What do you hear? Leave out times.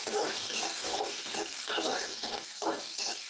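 Onion-tomato masala sizzling in hot oil in a metal kadhai.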